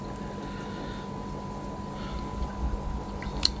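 Aquarium filters running in a fish room: a steady wash of bubbling, trickling water with a constant hum under it.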